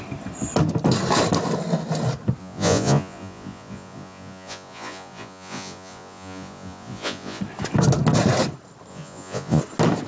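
Bike wheels rolling and rattling over concrete close by, in two loud bursts of rumble and clatter, about half a second in and again near the end, with scattered clicks between.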